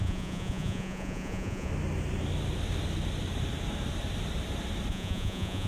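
New York City subway E train passing close by the platform: a steady rushing noise of steel wheels on rails with a low rumble beneath, holding level throughout.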